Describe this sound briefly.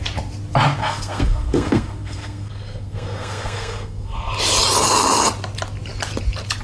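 A person slurping instant cup-ramen noodles off chopsticks and chewing. There are several short slurps.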